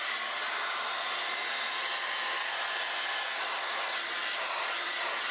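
Steady, loud rushing of air from a running electric blower, unchanging throughout.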